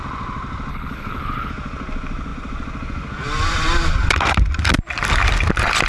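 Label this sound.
dirt bike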